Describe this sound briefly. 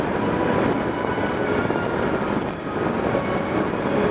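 Steady road noise of a car cruising at highway speed, heard from inside the car: tyres on the pavement and wind, an even rushing sound with no sudden events.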